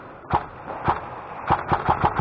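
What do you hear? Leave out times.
Airsoft guns firing.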